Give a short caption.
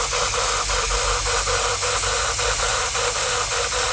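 Jensen live steam engine with a number 20 cylinder running steadily under steam.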